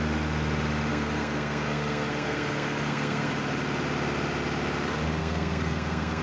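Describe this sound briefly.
Powertrac Euro 55 tractor's diesel engine running steadily while the hand-throttle lever is worked.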